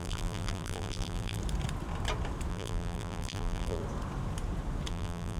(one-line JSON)
{"title": "Immerath, Erkelenz, Germany - Immerath, church, raindrops", "date": "2012-11-01 13:40:00", "description": "Immerath church, rain drops, silent village", "latitude": "51.05", "longitude": "6.44", "altitude": "96", "timezone": "Europe/Berlin"}